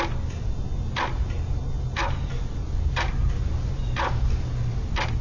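A clock ticking steadily and quietly, about one tick a second.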